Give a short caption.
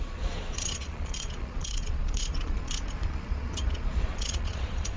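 Hand socket ratchet wrench clicking in short runs at irregular intervals as bolts on a truck's ZF transmission output housing are turned, over a steady low rumble.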